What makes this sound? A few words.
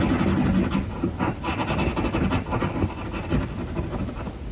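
pencil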